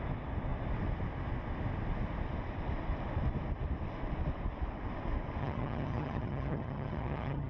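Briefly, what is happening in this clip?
Loud, steady wind buffeting on the camera microphone at downhill longboarding speed.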